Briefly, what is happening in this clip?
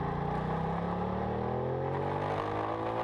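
Ducati Multistrada DVT's L-twin engine under way, heard from the bike itself.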